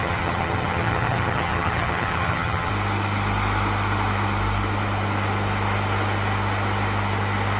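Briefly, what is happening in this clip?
Hot air rework station blowing steadily: a low hum under an even rush of air, as the hot air reflows the solder under a BGA chip.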